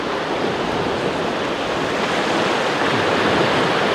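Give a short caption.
Small sea waves breaking and washing along a pebble and rock shore.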